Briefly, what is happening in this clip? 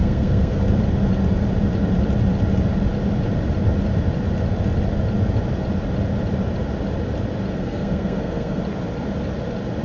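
Pontiac Grand Prix's engine and tyre noise heard inside the cabin while driving on a snow-packed road.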